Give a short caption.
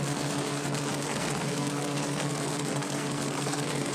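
Gyroplane's engine and propeller running steadily in cruise flight, a constant droning hum under strong wind rush in the open cockpit.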